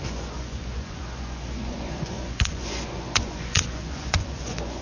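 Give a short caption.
Scattered short, sharp taps and clicks at uneven intervals, about a dozen, over a faint low hum.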